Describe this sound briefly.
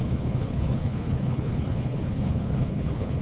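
Airbus A319 cockpit noise on final approach: a steady low rumble of airflow and engines, unchanging throughout.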